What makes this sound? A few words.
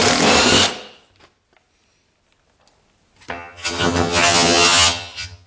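power tool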